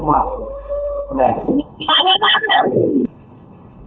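A young child's high-pitched voice speaking in short phrases with brief pauses, falling quiet a little after three seconds in.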